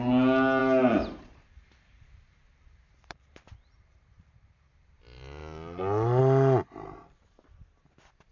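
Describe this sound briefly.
Cattle mooing.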